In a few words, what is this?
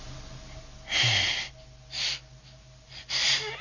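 breathing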